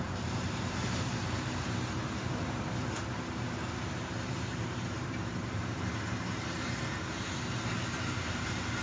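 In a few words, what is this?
truck engine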